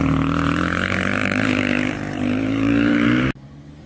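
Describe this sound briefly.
Off-road rally raid motorcycles passing one after another on dirt tracks, engines revving up and down through the gears.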